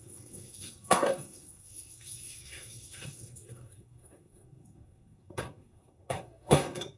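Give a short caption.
Kitchen tap running into a sink for most of the time, with pots and dishes clanking.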